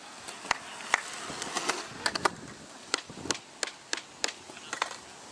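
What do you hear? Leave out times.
Skateboard wheels rolling on concrete, with sharp clacks of the board striking the ground.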